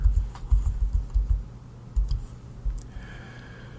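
Computer keyboard typing a short word: a quick run of light keystrokes through the first couple of seconds, then a tap or two near three seconds.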